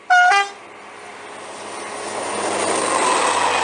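Locomotive two-tone horn giving a short blast, a higher note then a lower one. The sound of the passenger train then builds steadily as it approaches and runs past with its coaches.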